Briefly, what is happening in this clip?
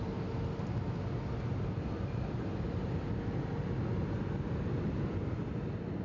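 Steady, loud engine and airflow noise inside an Airbus A320-200 passenger cabin in flight, deep and even.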